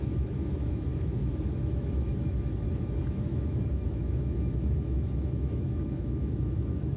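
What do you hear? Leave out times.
Cabin noise of an Embraer 175 twin-jet on final approach: a steady rumble of airflow and engines with a faint steady whine above it.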